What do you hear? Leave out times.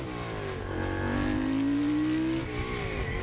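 Honda CX650 cafe racer's V-twin with peashooter exhausts accelerating.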